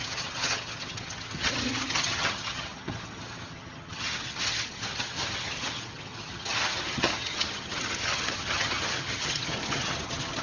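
Plastic packaging rustling and crinkling in irregular bouts as items are handled and unwrapped by hand.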